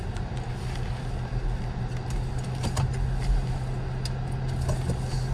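Low, steady hum of a car's engine heard from inside the cabin as the car moves slowly out of a parking space, with one sharp click a little past halfway.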